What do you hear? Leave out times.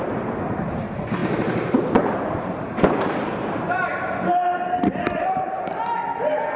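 Paintball markers firing in rapid strings of shots, many guns at once, with loud shouting voices breaking in now and then.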